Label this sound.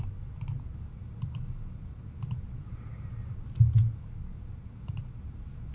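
computer mouse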